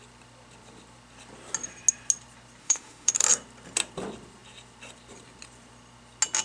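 Scattered small metal clinks and taps as steel bolts are set into and threaded by hand into the aluminium valve body of a Hydro-Gear hydraulic pump. There is a cluster of clinks in the middle and a quick run of them near the end.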